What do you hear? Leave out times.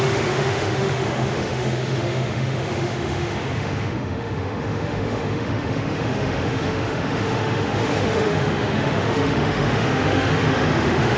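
A field of IMCA Sport Mod dirt-track race cars racing around the track, their V8 engines running hard together as one dense, continuous engine sound.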